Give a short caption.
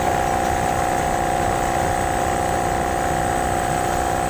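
Small battery-powered aerator pump on a live-bait bucket humming steadily.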